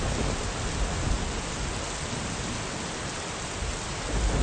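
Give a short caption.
Thunderstorm: steady rain hiss with rolling thunder.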